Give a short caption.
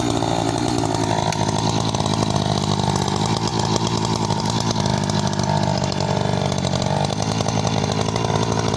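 Echo CS-590 Timber Wolf two-stroke chainsaw running at high speed, cutting through a log.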